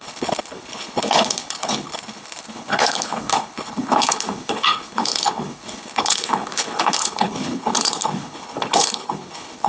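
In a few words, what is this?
ratchet wrench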